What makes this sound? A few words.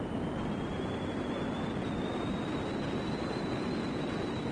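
car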